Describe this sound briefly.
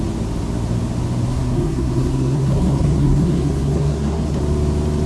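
Car engine running steadily while driving, heard from inside the cabin, a steady low hum.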